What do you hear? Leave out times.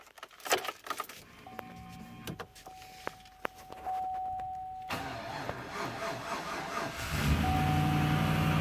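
Cold start at about −16 degrees of a GMC Sierra pickup's engine: a chime sounds.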